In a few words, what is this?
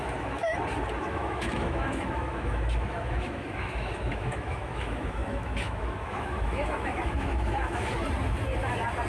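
train coach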